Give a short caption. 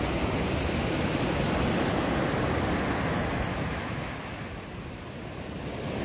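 Rough surf left by a passing typhoon, breaking on a sandy beach and nearby rocks.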